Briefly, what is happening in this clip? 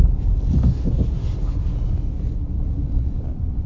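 A car driving along a street, heard from inside the cabin: a steady low rumble of engine and road noise.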